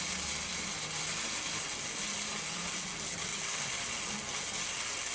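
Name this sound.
arc welder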